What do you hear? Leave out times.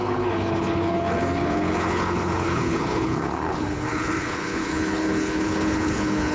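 Suzuki GSX-R 1000 superbike's inline-four engine held at steady revs on the drag strip start line.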